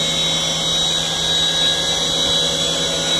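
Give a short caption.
Toy RC helicopter's small electric motor and rotor running with a steady high-pitched whine.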